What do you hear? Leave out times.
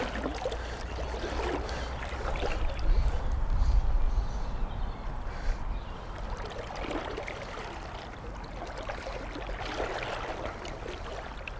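Shallow river water flowing and lapping gently around a wading angler.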